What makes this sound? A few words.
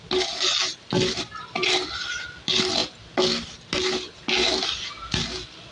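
spatula stirring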